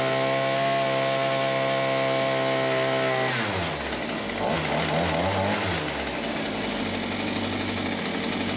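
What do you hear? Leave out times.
VEVOR 43cc two-stroke mini tiller engine running just after its very first start.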